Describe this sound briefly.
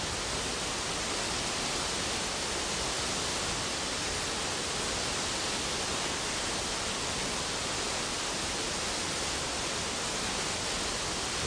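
La Fortuna waterfall plunging into its pool: a loud, steady rush of falling water.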